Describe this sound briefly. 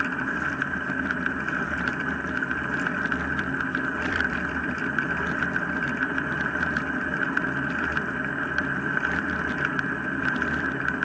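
Steady rolling noise of a dog-drawn wheeled mushing rig running on a wet tarmac path, with small rattles and clicks from the rig.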